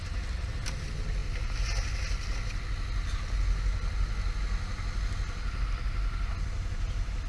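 Off-road vehicle engines running at low speed over muddy ground: a steady low rumble.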